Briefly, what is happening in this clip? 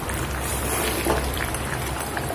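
Curry simmering in a ceramic pot, a steady bubbling with a few sharp pops and clicks.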